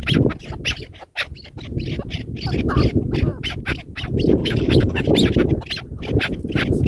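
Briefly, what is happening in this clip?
Chukar partridge calling in a rapid run of short clucks, over a steady low rumble.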